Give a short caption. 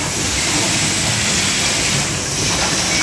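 Automated fiber laser spot welding and assembly machine for cellphone connectors running on its cycle: a steady hiss of air and machinery.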